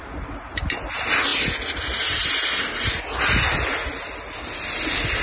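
Silver Star ES-94A industrial steam iron hissing as it releases steam while pressed on denim, swelling twice and then settling to a steadier hiss, with a sharp click about half a second in.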